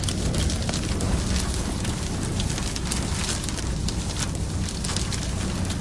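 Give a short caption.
A dust storm pelting a car, heard from inside the cab: a dense, steady patter of wind-driven grit and drops hitting the windscreen and body over a low rumble of wind.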